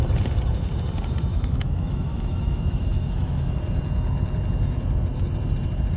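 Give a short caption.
Trail Honcho RC rock crawler working over rocks: a faint whine from its electric motor and gearing, with occasional clicks against stone, over a steady low rumble.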